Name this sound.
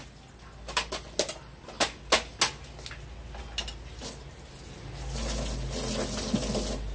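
dishes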